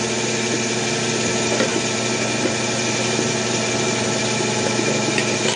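A steady mechanical hum, like a motor running, with a few light clinks of a spoon and fork against a ceramic plate, the clearest near the end.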